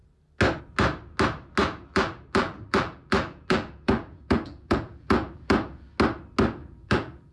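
A hammer drives a pin into a VW Beetle pedal cluster. It lands a steady run of about eighteen sharp strikes, roughly two and a half to three a second, starting about half a second in.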